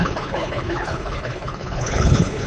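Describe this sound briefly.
Diesel farm tractor engines running at low speed in a queue, a steady low rumble.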